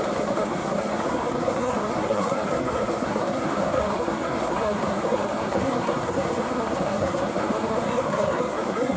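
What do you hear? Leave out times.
DE10 diesel locomotive's V12 engine idling steadily, a constant low mechanical drone with steady pitched tones.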